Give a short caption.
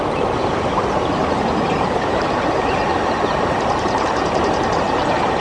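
Small mountain stream running steadily.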